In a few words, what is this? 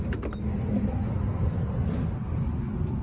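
gas station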